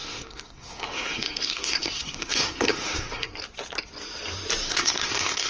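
A person chewing and biting into a cheese-topped Turkish flatbread, with soft crunches and a few sharper crunches near the end.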